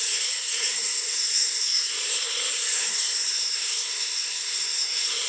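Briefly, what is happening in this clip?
Dyson vacuum cleaner running: a steady motor whine over rushing air hiss.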